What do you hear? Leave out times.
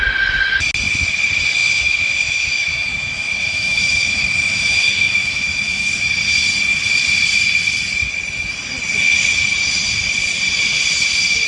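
Dassault Rafale fighter jets taxiing: the steady high-pitched whine of their Snecma M88 turbofan engines over a low rumble.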